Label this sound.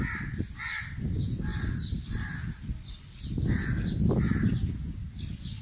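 crow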